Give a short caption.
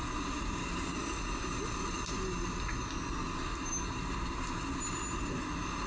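Steady hum of a vehicle's engine and running noise heard from inside the vehicle.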